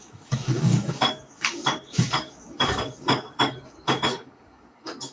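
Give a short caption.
Clinking and clattering of hard objects.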